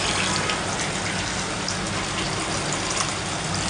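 Water poured from a bowl into a pressure cooker onto chopped vegetables and spices: a quiet trickling splash.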